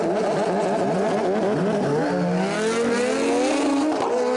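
Drag-racing vehicle's engine revving at the line, then pulling away hard from about two seconds in with a steadily rising pitch, broken briefly near the end by an upshift.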